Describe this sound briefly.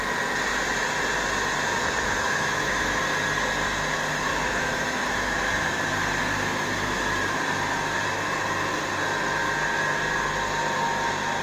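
Straight-line glass edging machine running steadily: its motors and grinding spindles give an even hiss with several steady whining tones.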